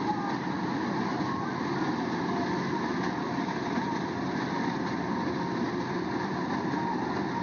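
Kubota DC-105X combine harvester running steadily under load as it cuts rice: its diesel engine and the header and threshing machinery together make one dense, even mechanical noise.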